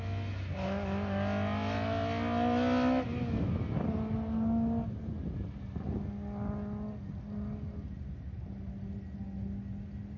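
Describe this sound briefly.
Fiat 127 Sport's four-cylinder engine revving hard and easing off in turn as the car accelerates and slows between cones.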